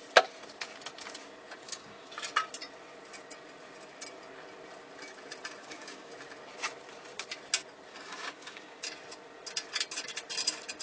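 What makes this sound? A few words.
screws and tools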